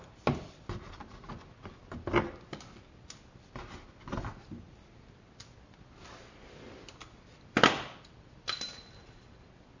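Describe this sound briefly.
Cordless drill on a long socket extension spinning out 10 mm bolts from the underbody splash shield, in two runs.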